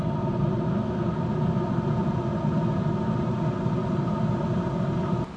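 Wood pellet smoker grill's fan running steadily in its shutdown cool-down cycle, a constant hum over a low rumble that cuts off abruptly near the end.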